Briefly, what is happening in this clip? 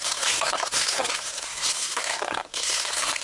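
Baked clay crust cracking and crumbling under a knife, with aluminium foil crinkling as it is peeled back by hand: an irregular run of crunches and crackles.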